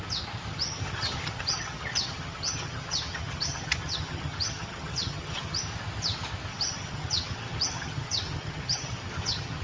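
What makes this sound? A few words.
bird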